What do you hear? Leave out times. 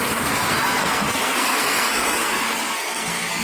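Street traffic.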